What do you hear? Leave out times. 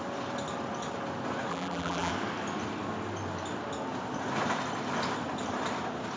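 A city bus heard from inside the passenger cabin: engine and drivetrain running with a steady road rumble and some gliding whine, swelling a few times.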